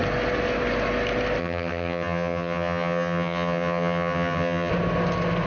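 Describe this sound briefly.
Massey Ferguson tractor engine running at a steady note, with faint clicking from machinery.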